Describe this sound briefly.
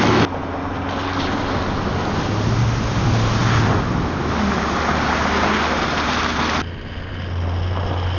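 Off-road 4x4 vehicles driving on dirt tracks: engines running under a broad rush of tyre and wind noise.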